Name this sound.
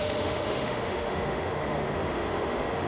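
drill press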